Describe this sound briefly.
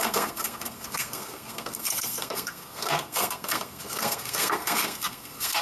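Metal exhaust parts of an air-cooled VW Beetle, the preheater pipe and the new muffler, clanking and scraping as the pipe is worked into its fitting on the muffler.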